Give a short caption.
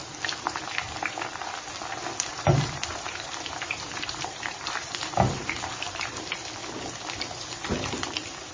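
Seaweed-wrapped chicken pieces shallow-frying in hot oil in a pan: a steady sizzle full of small crackles and pops.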